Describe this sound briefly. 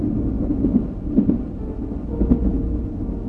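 Steady low rumble of a moving passenger train heard from inside the car, with occasional sharp clacks from the wheels and a few brief faint whines.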